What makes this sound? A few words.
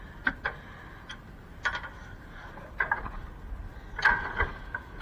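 knocks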